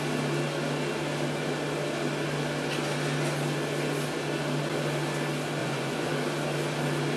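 Steady low machine hum with a soft hiss, and faint rubbing of a cloth on a wire fan grille now and then.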